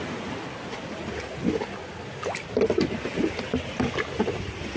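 Sea surf and wind noise on a rocky shore, with a run of short, irregular clicks and knocks from about one and a half seconds in, loudest near the middle.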